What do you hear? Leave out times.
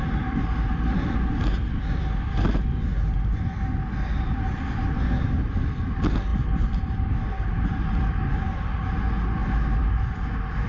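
Wind rushing over a handlebar-mounted action camera, with tyre noise from a road bike rolling on Roval Rapide CLX64 deep-section carbon wheels. A steady high hum runs underneath, with a few faint ticks.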